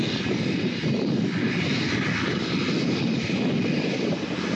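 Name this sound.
turboprop engine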